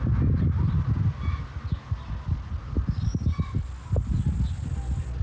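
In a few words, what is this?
microphone noise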